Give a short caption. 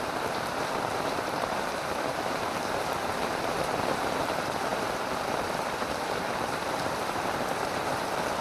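Heavy rain pouring steadily, a dense, even patter of countless drops with no letup.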